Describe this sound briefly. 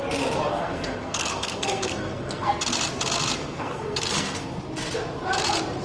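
A string of irregular, sharp hand slaps from a run of high-fives, over a babble of voices in a busy corridor.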